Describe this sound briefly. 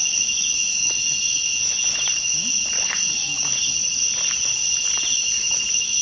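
Night insect chorus of crickets trilling steadily in two high-pitched bands, one of them pulsing rapidly.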